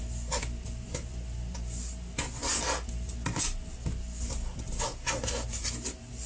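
Fingers pressing, smoothing and rubbing soft Play-Doh modelling dough on a tabletop: scattered soft taps and short squishing rustles, a little louder about two and a half and three and a half seconds in.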